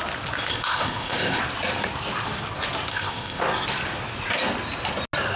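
Metal tongs clinking and scraping on a sheet-metal grill top and a steel bowl, with a run of light clicks and two sharper metallic clinks, one about a second in with a brief ring and another near the end.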